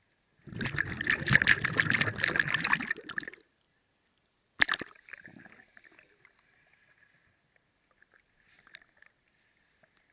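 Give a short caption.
Underwater sound of a snorkeller swimming.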